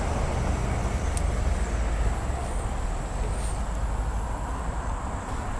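Low rumble and hiss of passing road traffic, with a few faint high bird chirps.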